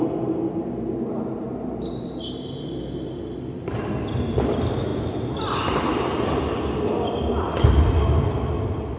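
Badminton rally in an echoing indoor hall: sharp racket strikes on the shuttlecock, about five of them from around four seconds in, with shoes squeaking briefly on the court floor and voices in the background.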